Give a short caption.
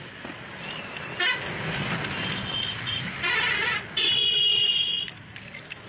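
Vehicle horns honking over a low traffic rumble.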